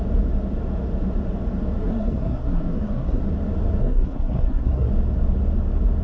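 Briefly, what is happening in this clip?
Car driving: a steady low rumble of engine and tyre noise on the road, unbroken throughout.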